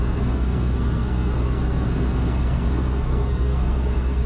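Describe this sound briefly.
Toyota Land Cruiser BJ73 with a 13B-T turbo-diesel four-cylinder, running steadily while driving under way, a loud low drone with road noise. The engine note rises and falls a few times with the throttle.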